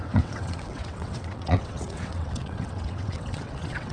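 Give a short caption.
American Guinea Hog sow and piglets eating pumpkin: steady wet chewing, smacking and crunching, with a few short high squeals from the piglets.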